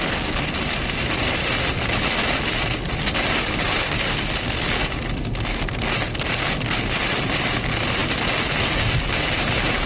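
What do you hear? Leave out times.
Heavy thunderstorm downpour hitting a car's roof and windshield, heard from inside the cabin: a loud, dense, steady hiss of rain.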